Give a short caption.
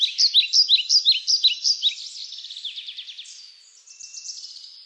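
Songbird singing.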